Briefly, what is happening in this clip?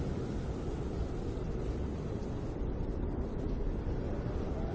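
Snowstorm wind blowing, a steady deep rush.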